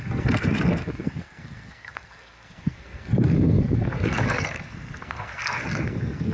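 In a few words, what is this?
footsteps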